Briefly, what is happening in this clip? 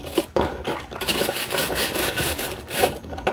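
A brush scrubbing the grille of an Arno Turbo Silêncio fan in quick back-and-forth strokes.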